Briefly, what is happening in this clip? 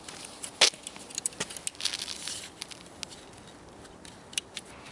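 Footsteps in sneakers crunching on gritty bitumen roofing as a person walks up close, heard as irregular sharp crunches and clicks.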